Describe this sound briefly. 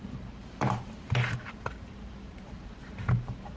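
A ceramic mug and other small objects knocked and set down on a wooden desktop.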